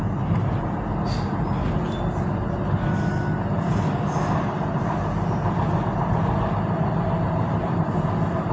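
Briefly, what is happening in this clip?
Tyne and Wear Metro electric train running along the line, heard from inside the car: a steady rumble of wheels on rail.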